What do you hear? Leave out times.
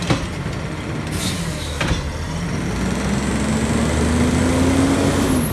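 CNG automated side-loader garbage truck working.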